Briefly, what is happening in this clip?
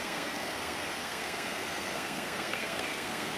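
Steady rush of flowing stream water.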